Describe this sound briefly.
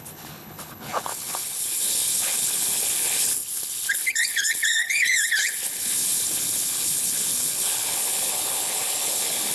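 Pressurised gas hissing out through a leaking spot weld on a stainless steel bulk milk tank evaporator: the sign of a crack around the weld.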